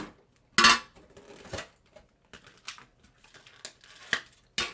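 A Pokémon card tin being opened and its clear rigid-plastic card tray handled: a loud plastic crackle about a second in, scattered clicks and rustles, and another sharp crackle near the end.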